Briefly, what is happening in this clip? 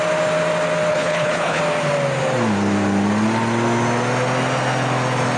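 Off-road 4x4's engine idling.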